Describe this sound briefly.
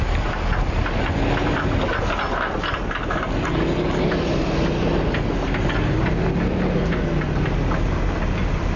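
Wind buffeting the microphone over the engine of a Ford Ranger Wildtrak pickup (3.2-litre diesel) driving away along a rutted dirt track.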